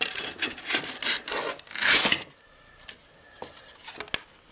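A solid brick of caked powdered non-dairy creamer scraping and rubbing against cardboard as it is handled and put back into its canister, with the strongest scrape about two seconds in. It is followed by quieter handling and a few light clicks near the end.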